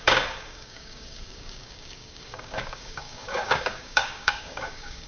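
Swiss chard sizzling in a sauté pan while metal tongs toss it. There is one sharp clink about a quarter second in, then from about two and a half seconds a run of clinks and scrapes of the tongs against the pan.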